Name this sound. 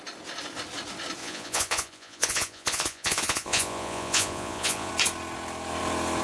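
staple gun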